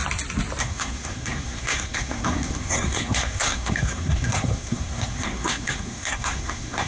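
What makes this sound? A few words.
rabbit chewing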